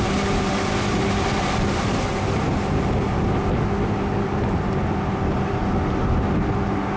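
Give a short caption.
Mercury 850, an 85 hp four-cylinder two-stroke outboard motor, running steadily at cruising speed, pushing the boat along.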